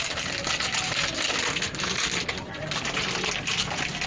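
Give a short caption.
Water splashing and pouring over a dog being washed by hand from a drum and dipper, with a few sharp knocks.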